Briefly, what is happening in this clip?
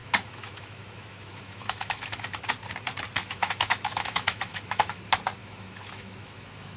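Computer keyboard being typed on: irregular runs of sharp key clicks with short pauses between runs.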